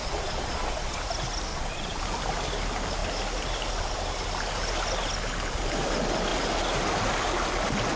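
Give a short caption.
Small sea waves washing onto the shore. There is a steady low wash.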